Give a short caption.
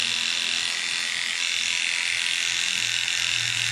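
Heiniger cordless dog clipper running steadily as it trims the fur on a dog's paw pads.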